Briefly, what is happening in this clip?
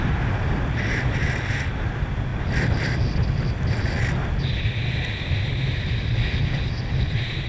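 Water rushing and spraying under a water ski towed at speed behind a boat, with wind buffeting the microphone. A steady, loud rush with a low rumble and a hiss that swells and eases as the ski cuts across the wake.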